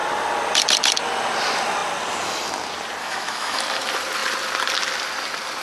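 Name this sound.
camera shutter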